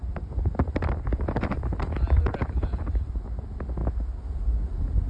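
Wind buffeting the microphone at the open window of a moving car, over a steady low road rumble, gusting unevenly throughout.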